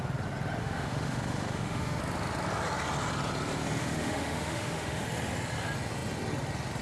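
Small motorbike engine running steadily while riding, with wind and road noise.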